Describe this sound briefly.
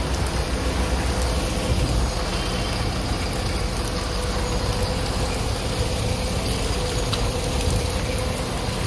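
A bus engine idling: a steady low rumble with a constant hum, unchanging throughout.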